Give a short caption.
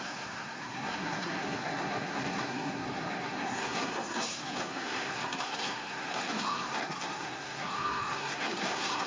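Side-loading garbage truck's engine running steadily.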